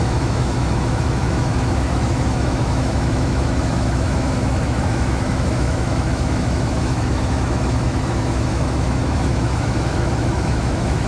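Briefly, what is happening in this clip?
Combine harvester running steadily: a continuous diesel engine and machinery drone with a low hum.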